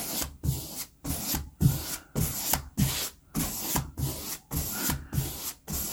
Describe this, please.
Sound effects > Objects / House appliances
OBJMisc-Samsung Galaxy Smartphone, CU Paintbrush, Brushing Nicholas Judy TDC
A paintbrush brushing.
foley, Phone-recording